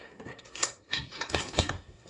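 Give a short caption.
Metal parts of a dirt bike's rear end clinking and clattering as the rear wheel is refitted: the loose drive chain and the steel axle knocking against the sprocket, hub and swingarm. The clatter comes in several bursts with short quiet gaps between them.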